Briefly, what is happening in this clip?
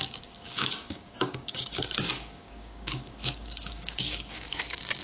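A utility knife blade scraping and prying crumbling, rotted leather and rust crust off a corroded metal belt buckle: a steady stream of dry, irregular scratches and small crackling snaps.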